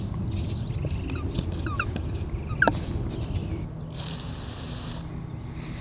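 A plastic hand-pump garden sprayer being fitted and handled, giving a few small clicks, with a brief hiss about four seconds in. Under it is a quiet outdoor background with a few faint short chirps.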